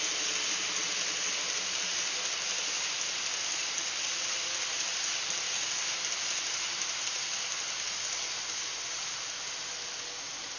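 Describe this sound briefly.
Kato model trains rolling along plastic track.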